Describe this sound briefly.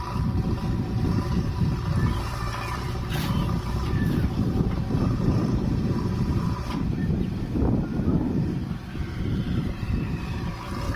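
Diesel engines of a JCB backhoe loader and a Mahindra Arjun 555 DI tractor running steadily while the loader's bucket swings and tips soil into the tractor's trolley.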